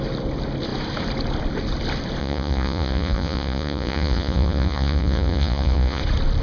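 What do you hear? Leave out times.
Wind buffeting the microphone over water rushing along the hull of a Sunfish sailboat under sail.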